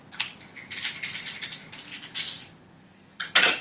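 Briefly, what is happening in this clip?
Cardboard and small craft items handled on a tabletop.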